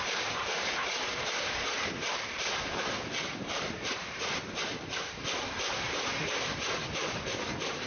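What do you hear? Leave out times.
Steam locomotive 60163 Tornado, a three-cylinder Peppercorn A1 Pacific, starting away from a stand, its exhaust beating from the chimney.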